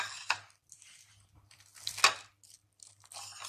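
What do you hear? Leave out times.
Clear plastic bag crinkling and rustling in a string of irregular bursts as it is handled and opened.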